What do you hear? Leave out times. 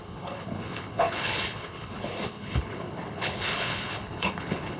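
Hammer driving steel shims between a concrete foundation pier and the slab to lock the pier tight.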